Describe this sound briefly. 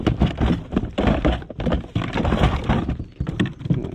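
A trout thrashing in a landing net on a plastic kayak deck: a fast, irregular run of knocks and thumps.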